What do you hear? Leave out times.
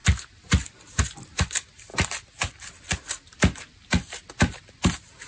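A stiff round brush dabbed repeatedly onto paper journal pages.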